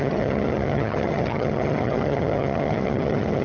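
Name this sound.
stream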